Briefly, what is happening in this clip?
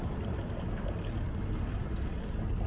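Wind rumbling on the microphone during a bicycle ride, with road noise beneath.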